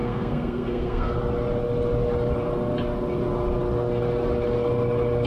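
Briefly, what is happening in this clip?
A motor running with a steady, even-pitched hum.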